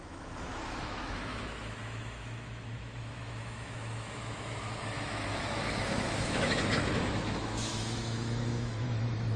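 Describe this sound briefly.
Scania truck pulling a tanker trailer drives past.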